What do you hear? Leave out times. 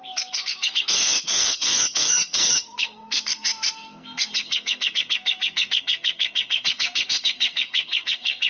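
Grey-cheeked bulbul (cucak jenggot) calling loudly. A few harsh chattering bursts come first.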